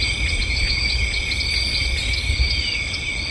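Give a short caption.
Chorus of crickets trilling steadily.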